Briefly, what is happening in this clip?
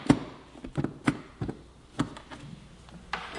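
Motorcycle passenger seat being set onto the tail of a Kawasaki Ninja 400 and pressed down into its latch.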